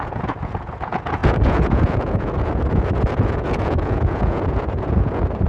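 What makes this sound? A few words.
car wind noise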